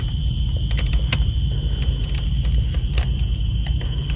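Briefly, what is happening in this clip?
Steady high-pitched drone of insects in the garden, carrying two thin tones, with scattered sharp clicks and a low rumble from handling.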